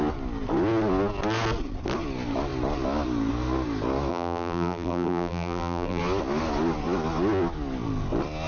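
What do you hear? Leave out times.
Fantic XXF250 motocross bike's single-cylinder 250 cc four-stroke engine, through its Arrow titanium exhaust, revving up and down over and over as it is ridden hard around a track.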